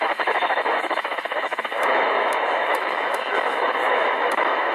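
Strato Plus CB radio's speaker hissing with static and a fluttering, fading received signal, the sound of long-distance skip on the 27 MHz band. A string of sharp clicks runs through it.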